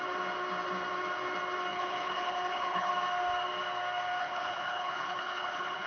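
Homemade screw oil press driven by an electric motor through a reduction gearbox, pressing sunflower seeds: a steady machine whine with several held tones that does not change. It is running smoothly, with no vibration.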